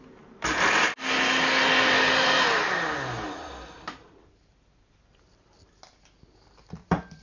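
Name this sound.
blender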